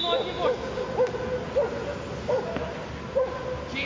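A referee's whistle blast at the very start, a single steady high note lasting under a second, halting play. After it come short repeated calls about once every half to one second, over the open-air noise of the pitch.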